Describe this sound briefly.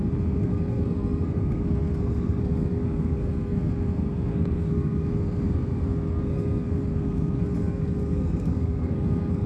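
Airbus A319 passenger cabin noise in descent: a steady low rush of airflow and engine noise.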